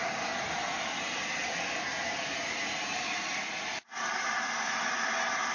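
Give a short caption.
LNER A4 Pacific steam locomotive 60007 Sir Nigel Gresley running past, a steady mechanical noise that grows louder as it comes close.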